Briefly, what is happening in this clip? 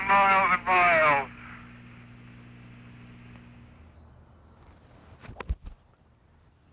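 Hiss and steady hum of the Apollo 14 lunar-surface radio link, sounding narrow and thin as radio does.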